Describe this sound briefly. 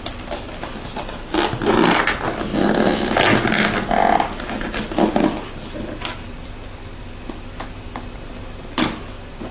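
Hands handling a small cardboard smartphone box.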